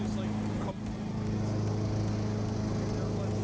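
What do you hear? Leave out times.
Lawn mower engine running steadily throughout, loud enough to drown out a man talking over it.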